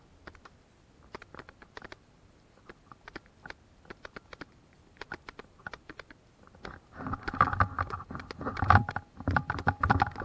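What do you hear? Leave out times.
Footsteps and rustling through undergrowth on a forest trail.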